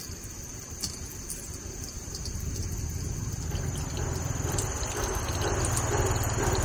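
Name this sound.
water splashing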